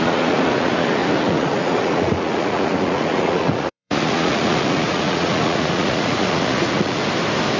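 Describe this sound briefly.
Rushing water of a mountain stream cascading over boulders, a steady rush without let-up, cut by three brief dropouts to silence.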